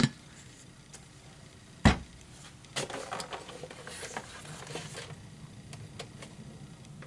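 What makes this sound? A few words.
blender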